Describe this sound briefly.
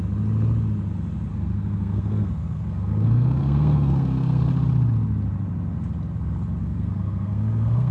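Porsche Cayenne's engine revving up and down over and over as the SUV crawls up a steep rutted dirt climb.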